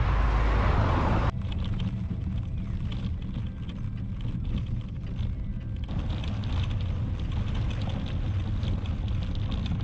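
Wind rumble on a handlebar camera's microphone and tyre noise from a bicycle riding along a sealed road, with a car passing close by in the first second or so. The sound drops and changes abruptly about one and a half seconds in and again around six seconds.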